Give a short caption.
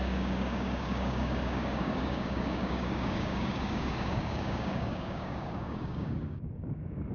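Road train with three bulk tanker trailers driving past close by.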